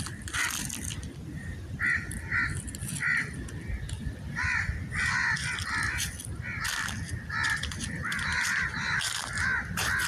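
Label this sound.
crow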